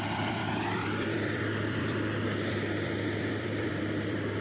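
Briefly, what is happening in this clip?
John Deere 5310 GearPro tractor's diesel engine running under load and driving a straw reaper, a loud steady drone.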